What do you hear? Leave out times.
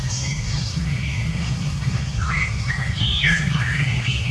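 Wild birds chirping in many short, repeated calls, mostly quick falling notes.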